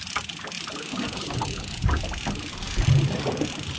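Small fishing boat drifting at sea: water slapping against the hull, with a few low thumps about two and three seconds in and light wind on the microphone.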